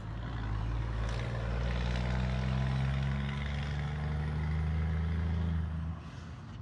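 Scania R420 truck's diesel engine running under load as it pulls a loaded flatbed trailer away, with a deep straight-piped exhaust note. The sound drops in level about five and a half seconds in.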